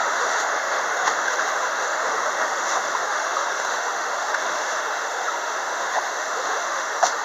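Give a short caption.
River water rushing through small rapids around a kayak.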